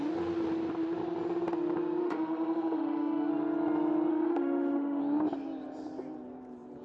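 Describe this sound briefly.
Pro Street drag motorcycles racing down the strip: the engine note steps through upshifts and fades away. After a cut, a bike's engine is held at a steady high rev at the starting line.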